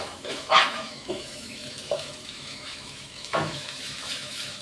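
Wooden spatula scraping and stirring sliced spring onions and shallots in a non-stick frying pan, a few separate strokes with the loudest about a second in, over a light sizzle of the vegetables frying in oil.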